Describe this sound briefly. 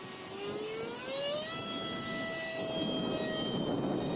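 RC F-16 model's 64 mm electric ducted fan, driven by a 5800KV brushless motor, whining in flight.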